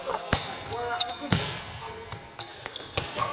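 Basketball being played in a sports hall: the ball bouncing on the wooden floor a couple of times, short high sneaker squeaks, and players calling out, all echoing in the hall.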